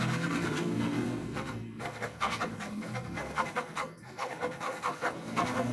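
Handsaw cutting through the wood of a table frame in a quick run of back-and-forth strokes, pausing briefly twice.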